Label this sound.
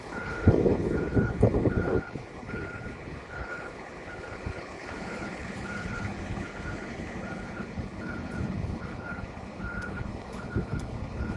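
reversing alarm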